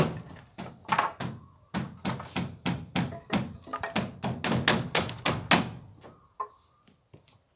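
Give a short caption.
Hammer driving nails into a wooden wall frame.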